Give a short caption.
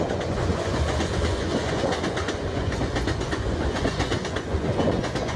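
Coal cars of a freight train rolling past, their steel wheels clicking steadily over the rails with a continuous rumble.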